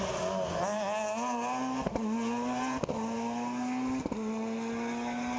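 Rally car engine at full throttle pulling away: the revs waver through the corner, then climb steadily in three pulls, each broken by a sharp crack at the gear change.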